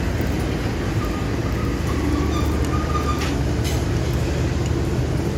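A steady low engine rumble, unchanging throughout, with a few faint clicks about three to three and a half seconds in.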